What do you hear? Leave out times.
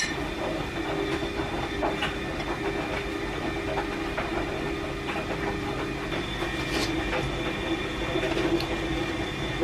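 A steady low machine hum with a faint high whine over it, and a few light clicks and taps of a knife and hands on a ceramic plate and a clear plastic snack tub.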